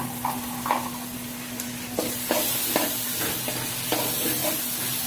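Metal spatula stirring spiced onion-tomato masala in an aluminium karahi: repeated scrapes and clicks of the spatula against the pan over a steady sizzle of the masala frying.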